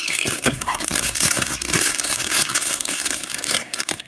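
Thin clear plastic bag crinkling as hands work a small toy figure out of it: a dense run of small crackles that stops shortly before the end.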